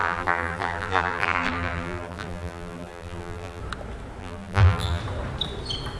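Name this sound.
applause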